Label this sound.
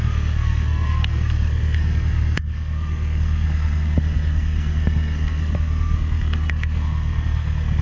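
truck engine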